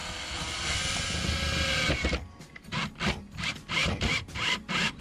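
Cordless drill-driver running steadily as it drives a screw through a plastic strap retainer into a caravan's exterior service hatch, then stopping about one and a half seconds in, followed by a run of short, irregular sounds.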